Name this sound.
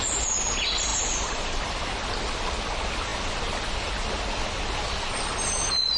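bird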